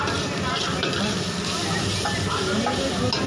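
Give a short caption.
Noodles stir-frying in a wok over a gas burner: steady sizzling.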